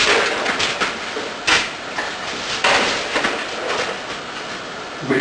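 Footsteps and a German shorthaired pointer puppy's claws clicking and scuffing on a hard wooden floor as a man walks with the dog at heel. There are sharp knocks about one and a half and two and a half seconds in and a louder scuffle near the end.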